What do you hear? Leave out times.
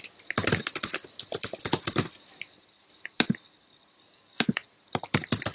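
Typing on a computer keyboard in two runs of keystrokes.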